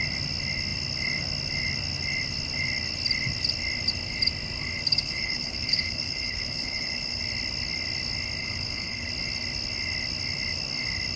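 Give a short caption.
Night chorus of crickets.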